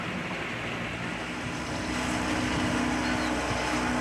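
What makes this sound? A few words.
boat engine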